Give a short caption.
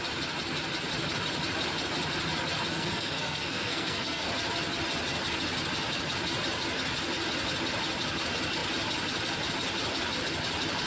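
Steady, even running noise of machinery, unbroken and without a clear rhythm.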